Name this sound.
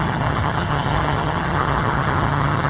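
traffic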